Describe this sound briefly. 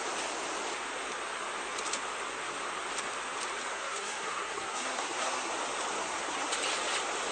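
Steady rushing of a shallow river flowing over stones, with a few faint light clicks and rustles of dry palm-leaf thatch being handled.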